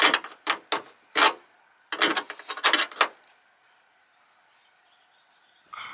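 Hand wrench tightening the mounting bolt of a hood lift support at the hood hinge: about six short metallic ratcheting strokes over the first three seconds, then quiet.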